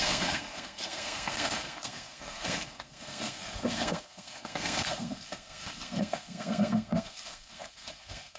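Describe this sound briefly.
Leaves and brush rustling and twigs crackling underfoot as a person pushes through dense undergrowth.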